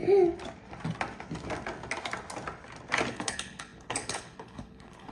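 Clear plastic toy packaging being handled, a run of irregular light clicks and crackles.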